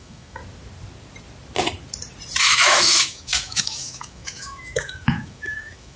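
Glossy photocards being handled: a few small clicks and taps of the cards, and about two and a half seconds in a short rustling slide as a card is drawn off the stack.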